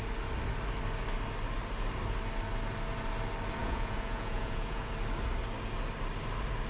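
Tractor engine running steadily under load, heard from inside the cab as it pulls a soil-cultivating harrow through the field.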